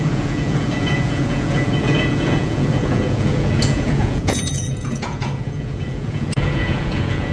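Bolt-threading machine running with a steady low rumble and rattle, with a few sharp metallic clicks about four seconds in.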